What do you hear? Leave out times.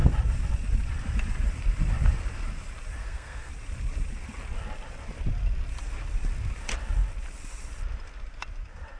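Mountain bike rolling downhill on a dirt track: a steady low tyre rumble and wind on the microphone, with scattered clicks and rattles.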